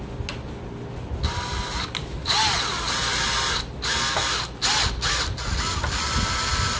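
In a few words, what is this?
cordless drill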